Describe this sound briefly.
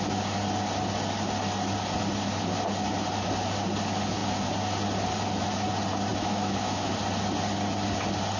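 Bendix Duomatic front-loading washer-dryer in its wash, the drum turning and tumbling a full load of wet clothes over a steady motor hum and a constant swishing.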